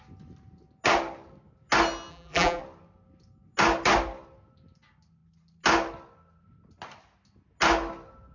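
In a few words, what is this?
pistol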